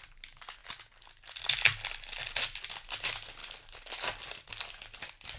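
Foil wrapper of a Magic: The Gathering booster pack being torn open and crinkled by hand, then the cards slid out of the rustling foil. Loudest about one and a half seconds in.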